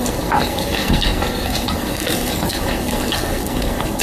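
Fingers pulling apart a whole fried golden pompano on a plate: scattered soft crackles and small clicks as the fried skin and flesh are broken away.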